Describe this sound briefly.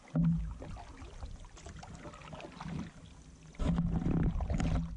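Canoe paddle strokes: the blade dipping and pulling through calm water, with water swirling off the blade and along the hull. A low, uneven rumble of wind on the microphone comes and goes in gusts.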